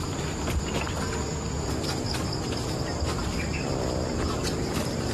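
Footsteps on a dirt forest trail strewn with dry leaves, scattered irregular steps over a steady high-pitched drone of insects.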